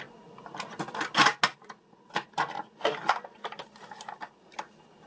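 The Radio Shack Wheelie Bug's hard plastic body and chassis clicking and knocking as they are handled and put together: a run of irregular sharp clicks.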